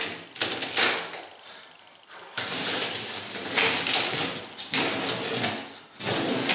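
Rubber being torn and scraped off an Omsk OI-25 truck tire as its tread is stripped down to the wire bundles: a few short scrapes, then longer rasping bursts from about two and a half seconds in.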